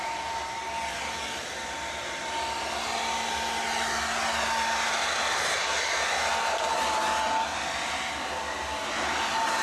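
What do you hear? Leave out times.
Handheld hair dryer running steadily: a rush of air with a steady motor whine. It is blowing into football pads to dry them, and its level swells and dips a little as it is moved.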